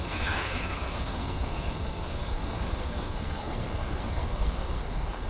Soundscapes > Nature
Cicacas W Power Tool
Field Recording of a Cicada in a Suburb
Bug, Cicada, Day, Natural, Nature, Recording, Summer